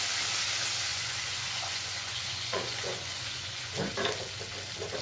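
Water poured into hot mustard oil in a kadai hisses and sizzles loudly, slowly dying down. A few light knocks, from a wooden spatula against the pan, come in the second half.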